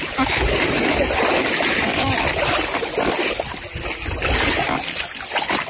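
Wind and sea noise on a small fishing boat: a steady hiss with a few soft knocks.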